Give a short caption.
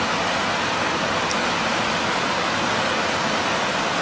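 Steady rushing noise of tsunami floodwater surging through a pine forest and down a street.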